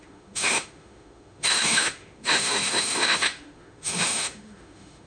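Canned compressed-air duster spraying in five short bursts of hiss, the third the longest at about a second. It is blowing dust off an LED driver circuit board.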